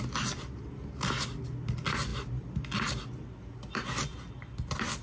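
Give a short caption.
Chef's knife chopping onion, garlic and carrot on a wooden cutting board: runs of sharp knocks as the blade strikes the board, a few loud single chops early and quicker, denser runs of chopping later.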